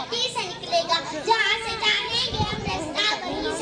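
A girl delivering a speech in Urdu into a microphone, speaking continuously.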